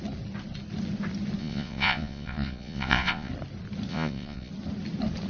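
Reindeer snuffling and chewing with its head in a feed bucket: a few short, noisy snorts and munches over a steady low hum.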